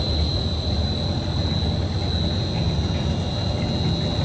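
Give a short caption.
Machinery of a 2D snack pellet extrusion line running: a steady low hum with a constant high-pitched whine over it.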